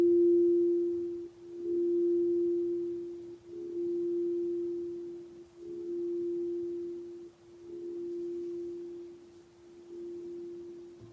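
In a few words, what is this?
singing bowl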